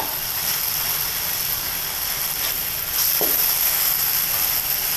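Sambal paste sizzling in hot oil in an aluminium wok as it is stirred, a steady high hiss that grows a little louder about three seconds in. A metal spatula scrapes the wok briefly twice.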